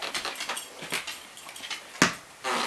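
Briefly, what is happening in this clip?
A dog's paws in new snow booties patting and scuffing on a hardwood floor in an irregular patter of soft taps, with a few sharper knocks standing out.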